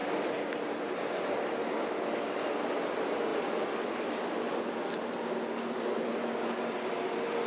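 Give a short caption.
Steady rushing noise and hum from a double-deck passenger train standing at the platform, with a faint low hum tone that comes and goes.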